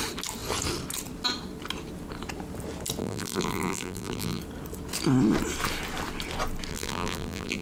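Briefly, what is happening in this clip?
A man quietly chewing a mouthful of oxtail mac and cheese sandwich on coco bread, with soft wet mouth clicks and smacks.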